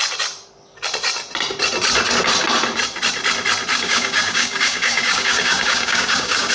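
Carrot being grated by hand on a round perforated stainless-steel grater: quick, repeated rasping strokes that pause briefly just before a second in and then run on steadily.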